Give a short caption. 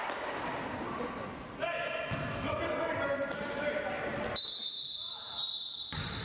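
Basketball game in an echoing gym: players' and spectators' voices calling out over a basketball bouncing on the hardwood floor.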